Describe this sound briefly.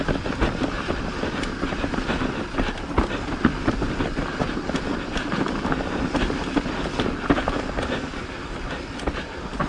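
Mountain bike rolling fast down a rough dirt trail: continuous tyre noise on dirt and rattling of the bike over bumps.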